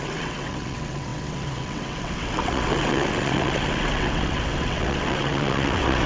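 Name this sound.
water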